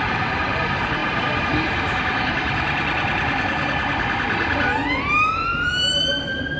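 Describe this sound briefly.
An emergency vehicle's siren sounding over busy city street noise.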